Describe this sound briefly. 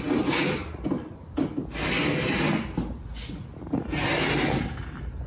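A small steel hand scraper scraping old glazing putty out of the rabbets of a wooden window sash, in a series of short, rough strokes with brief pauses between them.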